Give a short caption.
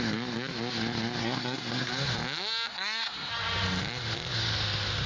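Arctic Cat ZR 900 snowmobile's two-stroke triple with aftermarket pipes, revving up and down.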